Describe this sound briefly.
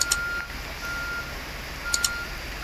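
Traffic noise with engines running in heavy rain.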